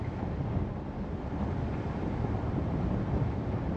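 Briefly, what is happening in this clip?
A vehicle driving along an unpaved gravel forest road: a steady rumble of tyres and engine, with some wind noise on the microphone.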